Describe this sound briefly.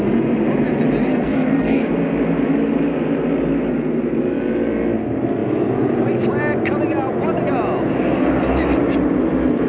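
A pack of asphalt modified race cars running hard together, their V8 engines making a loud, layered drone whose pitches rise and fall as the cars go through the turn.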